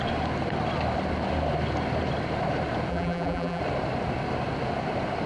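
Steady outdoor background noise: a low, even hum under a hiss, with a couple of faint clicks about half a second in and near the end.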